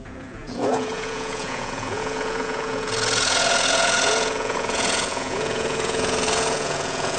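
Scroll saw running, its reciprocating blade cutting through a thin wooden board with a steady hum. The sound comes up sharply about half a second in, and the cutting grows louder and brighter a few seconds later.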